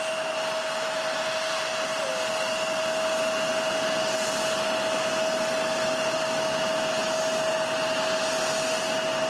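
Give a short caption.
Embraer 175 airliner's turbofan engines running steadily as it taxis: a constant rushing noise with a steady whine.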